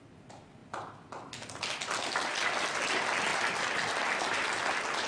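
Audience applause: a few scattered claps about half a second in, quickly swelling into steady clapping from a roomful of people.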